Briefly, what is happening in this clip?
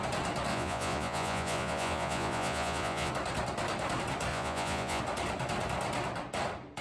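Metal trash cans and a snare drum struck with drumsticks by three drummers in a fast, dense rhythm of sharp metallic hits.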